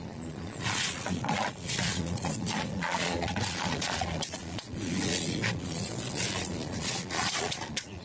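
Masons' trowels scraping and spreading cement mortar across the tops of concrete hollow blocks, in short irregular strokes, over a steady low rumble.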